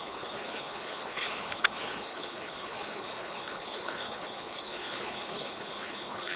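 A singing insect chirping in a steady rhythm, about two high-pitched pulses a second, over a steady background hiss. A single sharp click comes about one and a half seconds in, and a quick run of clicks comes near the end.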